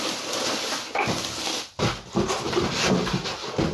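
Plastic bag wrapping on a PC tower case crinkling and rustling, with irregular handling knocks as the case and its packaging are moved about.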